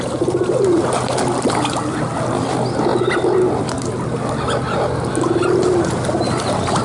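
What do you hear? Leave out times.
A pigeon cooing.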